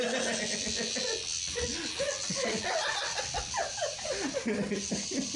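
People laughing hard, a quick run of laughs that grows denser about one and a half seconds in.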